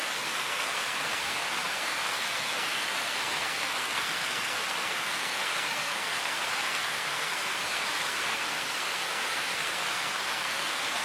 L'Aquila, Fontana delle 99 Canelle - 2017-05-22 06-99 Cannelle
L'Aquila AQ, Italy, 22 May 2017